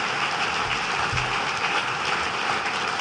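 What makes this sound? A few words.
applause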